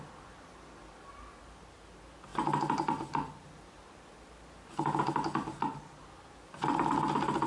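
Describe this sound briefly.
Homemade tin-can Stirling engine, with a balloon-diaphragm power piston and can-lid flywheels, starting up on its first test run. A couple of short knocks.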